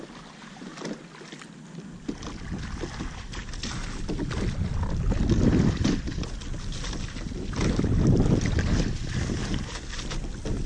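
A single racing scull under way: water rushing and splashing along the hull as the sculling oars work through the water, with many small ticks and splashes. Wind rumbles on the microphone in swells every two to three seconds, and the whole grows louder over the first few seconds.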